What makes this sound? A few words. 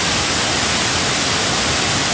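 waterfall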